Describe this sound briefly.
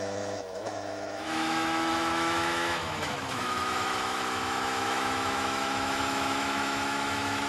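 Small trail motorcycle engine accelerating through the gears, its pitch climbing and dropping back at each of several shifts.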